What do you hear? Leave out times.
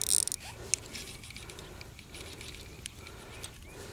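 Spinning reel being cranked under load from a hooked fish on thin 0.20 mm line, its gears turning with a soft rhythmic whir.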